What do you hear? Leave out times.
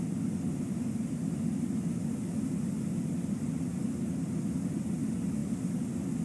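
Steady low rumble of rushing river water, unchanging throughout.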